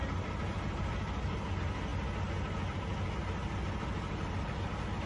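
Semi truck's diesel engine idling steadily, a low even hum with no change in pace.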